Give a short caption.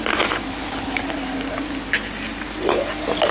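Plastic bottle of soda water being twisted open.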